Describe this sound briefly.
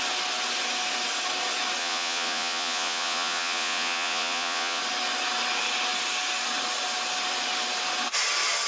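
Sandblasting cabinet's blast gun hissing steadily as abrasive is sprayed onto a pressed-steel toy road grader, stripping its old green paint.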